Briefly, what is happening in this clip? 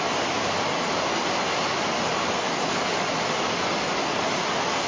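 Steady, unbroken noise of poultry slaughter-line machinery running, with no distinct strokes or rhythm.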